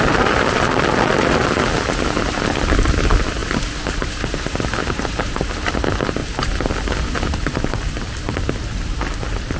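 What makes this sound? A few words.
rain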